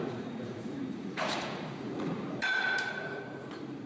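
A baseball bat hits a pitched ball about two-thirds of the way in: a sharp metallic ping that rings briefly before fading. A softer, duller thud-and-rustle comes about a second earlier.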